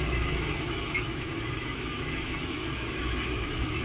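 Battered tempe slices deep-frying in a wok of hot oil, a steady sizzle over a constant low rumble.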